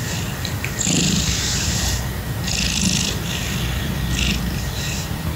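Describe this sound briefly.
Domestic cat purring faintly while being stroked.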